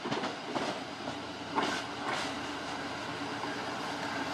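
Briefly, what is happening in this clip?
KiHa 54 diesel railcar pulling in to a station and slowly getting louder as it comes nearer.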